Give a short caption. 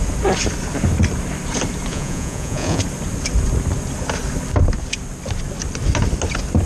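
Wind on the microphone and water lapping against a bass boat's hull, with scattered knocks and clunks on the deck as fish are handled at the livewell.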